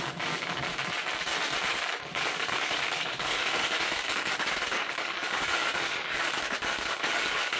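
A long string of firecrackers going off in a rapid, continuous crackle of bangs that cuts off suddenly near the end.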